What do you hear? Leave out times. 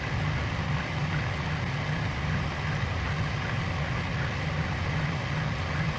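Clausing horizontal milling machine running under load, its 3-inch-diameter, quarter-inch-wide cutter conventional milling a block of aluminum dry. The sound is a steady, loud machining noise over a low rumble from the spindle drive.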